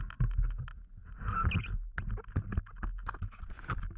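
Water splashing and gurgling around a camera as it goes under the sea surface, with many irregular knocks and clicks over a low rumble; the sound starts suddenly and loud.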